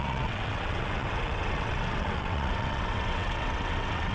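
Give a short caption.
Yamaha Grand Filano scooter being ridden on the road: steady engine and road noise, heavy in the low end.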